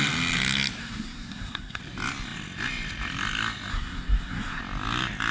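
Dirt bike engine running steadily, heard from the rider's helmet camera, that drops away suddenly about half a second in; after that only a quieter low engine sound and a few sharp clicks remain.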